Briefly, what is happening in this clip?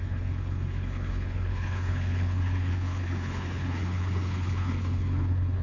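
Narrowboat's inboard diesel engine running steadily under way, a low even drone.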